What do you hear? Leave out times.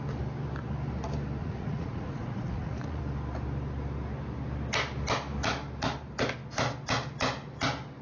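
Hammer blows on a steel nail puller dug into a freshly sawn pine board to work out something stuck in the wood. A few single strikes come first.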